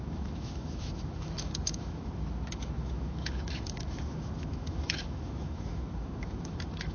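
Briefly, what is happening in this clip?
Scattered light metallic clicks and ticks.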